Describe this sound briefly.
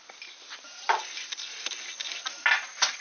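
Bamboo-and-wood frame handloom being worked: irregular wooden knocks and clicks.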